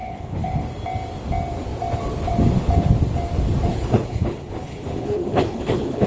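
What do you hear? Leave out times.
A 485-series electric train rolling slowly past over the points on curved track.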